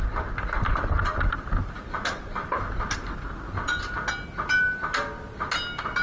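A scatter of sharp clicks and ticks. In the second half several of them carry a brief metallic ring.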